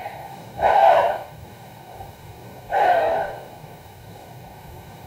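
A woman's faint, slow breaths: two breaths about two seconds apart, each lasting about half a second.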